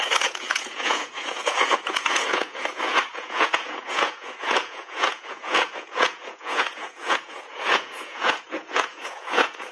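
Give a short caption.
Purple refrozen snowballs crunching as they are bitten and chewed, picked up by close lapel microphones: a rapid, dense run of crisp crackling crunches that never lets up.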